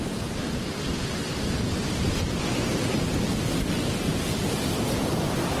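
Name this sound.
ocean waves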